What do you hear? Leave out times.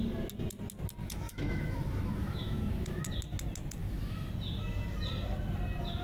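Birds chirping: short, repeated high calls, with several bursts of rapid sharp clicks and a steady low hum underneath.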